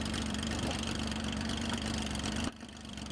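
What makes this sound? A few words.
car engine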